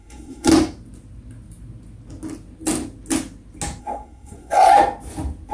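Plastic carrier bag and PVC insulation tape crackling and rustling in short sharp bursts as the tape is pulled and pressed down over the bag onto a toilet rim. The loudest crinkle comes about four and a half seconds in.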